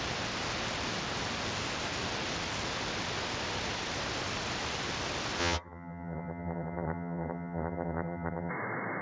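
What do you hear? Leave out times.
Static hiss from an SDRplay RSP1A receiver tuned between stations on the 11-meter CB band, with no signal present.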